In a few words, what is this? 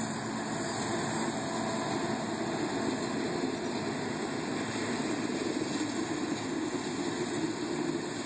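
freight train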